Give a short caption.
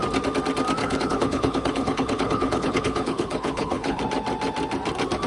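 Brother PE800 embroidery machine stitching. After a few separate clicks.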